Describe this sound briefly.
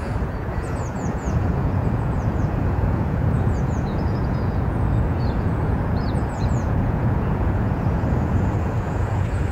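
Outdoor park ambience: small birds singing in short runs of quick falling chirps over a steady low background rumble.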